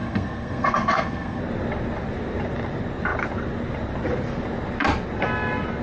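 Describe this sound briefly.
A gold bangle knocking and clinking as it is handled and set down in the sample chamber of a Niton DXL benchtop XRF analyser, over the instrument's steady hum.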